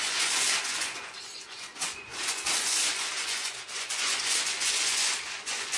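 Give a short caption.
A nature relaxation soundtrack playing through a TV's speakers.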